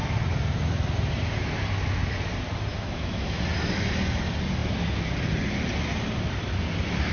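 Steady road traffic on a busy city street: a continuous low rumble of vehicle engines and tyre noise with no breaks.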